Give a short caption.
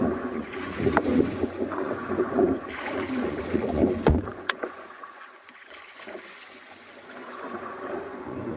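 Water sloshing and splashing against a sea kayak's hull as it is paddled, in irregular surges with a few short lulls, and wind buffeting the microphone.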